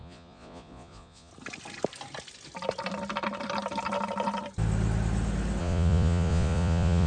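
A few light metallic clicks at the bottom radiator hose, then coolant pouring out of the detached hose to drain the radiator. About four and a half seconds in this gives way abruptly to the 1960 Ford Falcon's straight-six engine idling steadily.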